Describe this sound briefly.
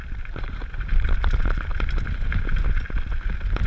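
Mountain bike riding down a gravel trail: rumble of wind on the microphone, tyres on loose gravel, and the bike rattling, with many clicks and knocks over the bumps.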